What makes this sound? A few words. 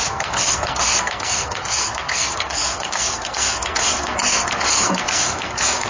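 spray bottle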